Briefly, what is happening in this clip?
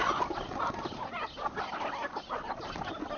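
A large flock of backyard chickens rushing out of the opened coop.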